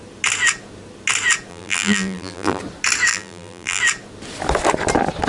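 Camera shutter clicking five times, each shot a quick double click, at roughly one shot a second. It ends with scuffing handling noise.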